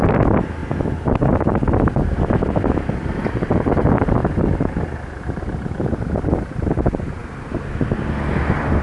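Wind rushing over the action camera's microphone on a moving Honda Dio scooter, with the scooter's engine underneath. The wind rush drops off sharply about half a second in, leaving a quieter low engine hum broken by scattered short knocks and gusts.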